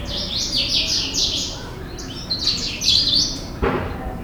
Rue Talaa Sghira, Fes, Morocco - House buntings in Fez medina
Morning atmosphere. Close house buntings (sitting on house roofs). Distant voice. A fan starts around 1 min.
Bruants du Sahara au matin et voix lointaines. Un ventilateur se met en marche vers 1 min.